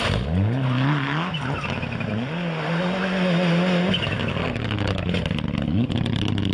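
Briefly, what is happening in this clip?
Mitsubishi Lancer Evolution rally car's engine revving hard, its pitch climbing and dropping with each gear change.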